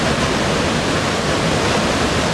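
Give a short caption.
Waterfall on a forest creek, falling in two strands into its plunge pool: a steady, unbroken rush of water.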